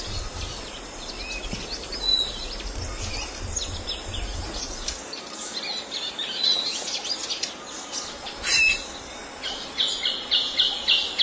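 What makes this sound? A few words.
bird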